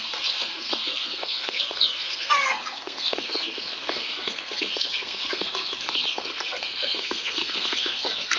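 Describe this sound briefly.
A flock of brown laying hens in a coop makes a steady, dense chatter of many short, high-pitched calls and clucks.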